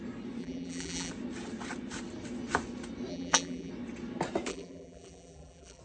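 Kitchen cooking sounds: a steady appliance hum under a few sharp clicks and clinks of utensils. The hum drops away about four and a half seconds in.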